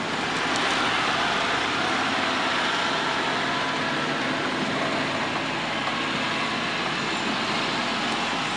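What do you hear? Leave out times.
John Deere 6R 250 tractor working under load, pulling a multi-furrow reversible plough through stubble, its engine note steady and even throughout.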